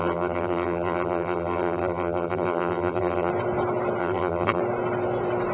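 Steady machine hum with one constant low tone, broken by a single short click a little past four seconds in.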